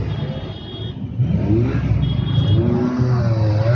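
A motorcycle engine revving with rising pitch as it accelerates toward the listener, then passing close by at the very end with a loud rush and a sharp drop in pitch.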